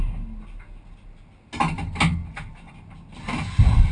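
A Commodore V8 Supercar's engine being switched off, its sound dying away over about a second. This is followed by a few sharp clicks and knocks inside the cabin and a louder rumbling stretch near the end.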